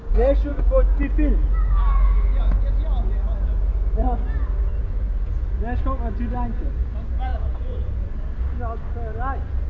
troisvierges, tennis court
At a tennis court. Two boys playing and then finishing their match. in the distance a train passing by.
Troisvierges, Tennisplatz
Auf dem Tennisplatz. Zwei Jungen spielen und beenden dann ihr Match. In der Ferne ein vorbeifahrender Zug.
Troisvierges, court de tennis
Sur un court de tennis. Deux garçons jouent et terminent leur partie ; au lointain on entend passer un train.
Project - Klangraum Our - topographic field recordings, sound objects and social ambiences
Troisvierges, Luxembourg